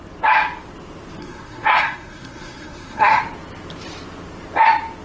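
A dog barking four times, about a second and a half apart, each bark short and sharp.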